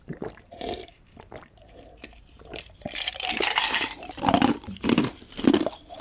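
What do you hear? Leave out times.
Close-miked mouth sounds of drinking Ramune soda from a glass full of ice. There are a few scattered swallows and clicks.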